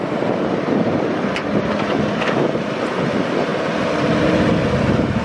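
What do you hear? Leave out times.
Caterpillar tracked hydraulic excavator's diesel engine running while digging, its note swelling heavily under hydraulic load at times and easing off between, with occasional sharp metallic clanks.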